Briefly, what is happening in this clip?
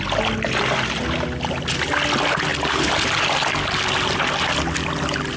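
Bare hands scooping and churning thick mud and muddy water in a shallow puddle, with repeated splashes and trickling of water.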